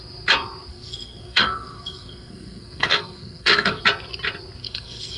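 Steel wrench clinking against the nut and bolt of a moped's rear shock absorber mount as the nut is worked loose. There are several sharp metallic clinks, the loudest about one and a half seconds in and a quick cluster around three to four seconds.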